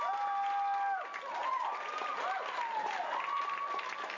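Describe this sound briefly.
Theatre audience whooping and cheering: many voices in long, overlapping calls.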